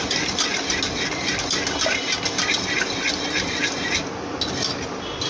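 A dal beater clicking and scraping against the inside of a pressure cooker pot as boiled lentils are mashed, in quick irregular taps with wet stirring between them. The taps thin out for about a second a little after four seconds in.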